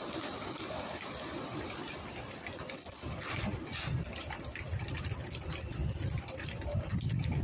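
Wind-driven rain in trees: a faint steady hiss with scattered drips and ticks. Near the end, wind gusts buffet the microphone with a low rumble.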